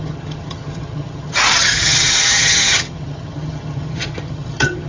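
Cordless drill running in one burst of about a second and a half, backing a long through-bolt out of a trolling motor's end cap. A couple of light clicks follow as the bolt comes free.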